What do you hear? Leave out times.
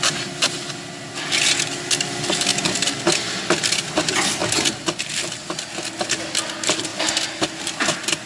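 Gloved hands handling parts at a factory workbench: a dense run of small clicks and knocks, with three louder clattering rustles. A steady machine hum runs behind it.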